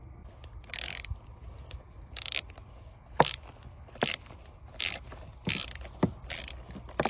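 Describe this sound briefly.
Ratchet wrench loosening the oil filter housing cap on a Mercedes W140 engine for an oil change.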